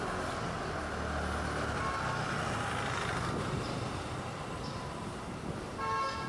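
Street traffic noise that swells about three seconds in as a vehicle passes, then a short vehicle horn toot near the end.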